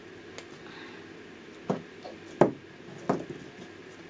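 A handful of sharp clicks and knocks of hard plastic, spread through the second half, as a small plastic mini doll is pulled and twisted in the hands until her head pops off.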